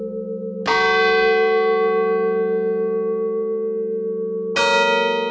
La Ferté Vidam (Eure-et-Loir)
Église St-Nicolas
le Glas